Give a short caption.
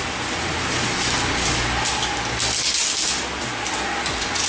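Soft crackles and rustles of a seasoning sachet being shaken out over a pan, over a steady low background hum.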